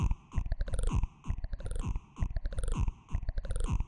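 Minimal techno breakdown without the kick drum: a dense run of crunchy, clicking glitch percussion with a swept filter effect, in a pattern that repeats about once a second.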